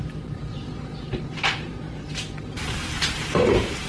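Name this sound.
pan lid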